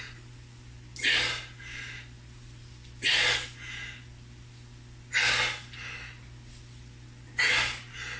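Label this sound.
breathing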